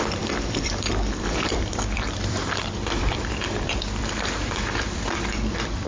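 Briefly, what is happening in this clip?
Close-miked chewing of crunchy food: a run of small crunches and wet mouth clicks.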